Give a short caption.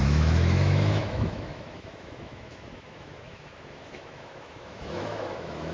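Chevrolet Corvair's rear-mounted air-cooled flat-six heard from inside the cabin on the move, a steady engine note with road noise.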